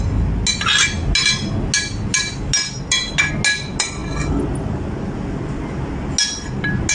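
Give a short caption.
Light, ringing clinks of kitchenware.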